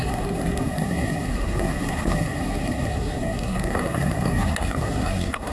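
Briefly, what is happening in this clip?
Bicycle riding over pavement and sidewalk: a steady rumble of tyres and wind on the microphone, with scattered clicks and rattles as the bike jolts over bumps; cars pass on the road alongside.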